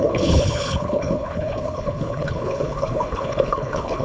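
Underwater water noise in a cenote: gurgling that fades over the first second or so, then a quieter stretch, as between a scuba diver's exhaled bubble bursts. A brief high whistle sounds near the start.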